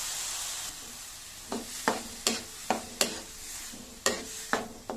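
Milk hissing as it sizzles in a hot nonstick pan of fried banana, semolina and grated coconut; the hiss dies down about a second in. Then a spatula stirs the mixture, scraping and knocking against the pan about eight times.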